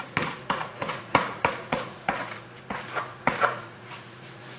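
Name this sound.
spoon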